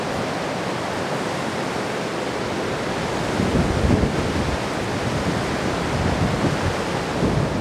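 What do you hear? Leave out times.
Wind buffeting the microphone in uneven gusts over a steady rushing hiss.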